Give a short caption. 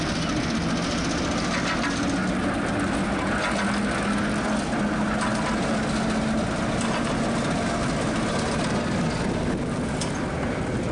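British Rail Class 08 diesel shunter running slowly past, its English Electric six-cylinder diesel engine giving a steady low drone.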